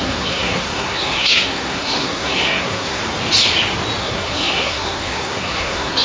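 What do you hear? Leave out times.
Outdoor field ambience with wild birds calling.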